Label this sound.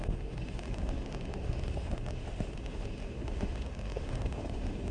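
footsteps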